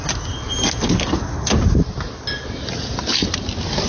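The 2015 MINI Cooper's driver door being opened: a few sharp clicks from the door handle and latch, then the door swinging open, with handling knocks.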